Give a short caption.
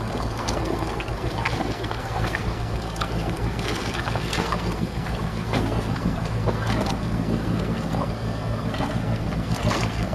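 Fishing motorboat's engine running steadily with a low, even hum as the boat comes back into harbour.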